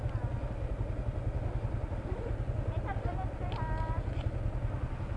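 Motorcycle engine idling with a steady low rumble while stopped, with faint voices in the background.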